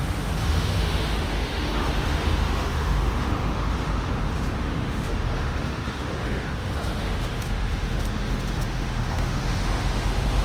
Den Haag, Kneuterdijk, Den Haag, Nederland - Kneuterdijk
Binaural recording.
General atmosphere on the Kneuterdijk in The Hagues.
Zuid-Holland, Nederland, 4 April 2014